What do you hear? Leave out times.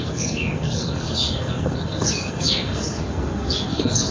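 Birds chirping in a garden: many short, quick chirps overlapping throughout, over a faint low hum.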